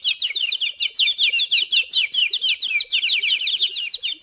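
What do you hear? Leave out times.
A bird chirping.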